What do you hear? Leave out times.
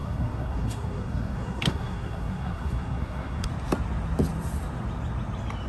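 Low, steady rumbling background noise with a scattered series of light clicks and knocks, about ten in all.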